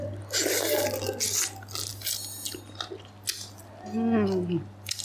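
Close-up eating sounds: bursts of crunching and chewing on a crisp fried roll, then a few sharp clicks. About three and a half seconds in comes a short voiced hum that falls in pitch.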